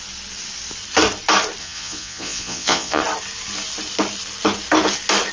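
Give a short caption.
Onion-tomato masala sizzling steadily in a nonstick frying pan with water just added.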